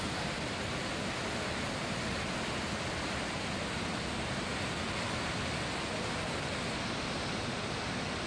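Cumberland Falls, a broad waterfall on the Cumberland River, pouring over its ledge: a steady, even rush of falling water that fills the whole sound, with no rise or fall.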